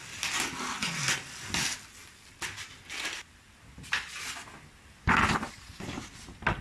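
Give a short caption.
Protective paper and tape being peeled off a cylinder head and crumpled.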